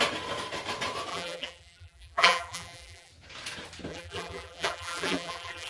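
Steel plastering trowel and knife scraping plaster mud against a plastic plaster bucket, in two stretches of scraping with a sharp knock about two seconds in.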